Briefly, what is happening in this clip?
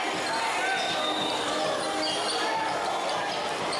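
Basketballs bouncing on a hard indoor court amid the voices of players and spectators, echoing in a large hall.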